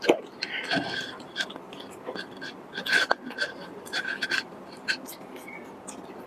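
Mouth sounds of eating a cornmeal steamed bun (mantou): bites and chewing with a run of sharp clicks and smacks, thinning out in the last couple of seconds.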